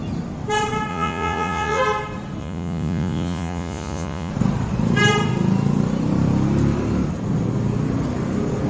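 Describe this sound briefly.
Street traffic with vehicle horns honking.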